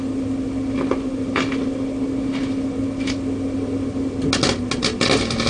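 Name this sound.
arc welder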